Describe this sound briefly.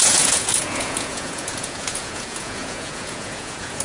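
Hand handling noise from a plastic TV remote being picked up and moved.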